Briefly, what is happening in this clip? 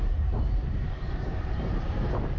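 Wind buffeting the camera's microphone in uneven gusts, a heavy low rumble, with faint outdoor bustle beneath it.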